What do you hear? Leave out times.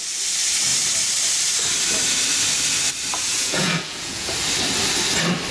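Steam locomotive letting off steam in a loud, steady hiss.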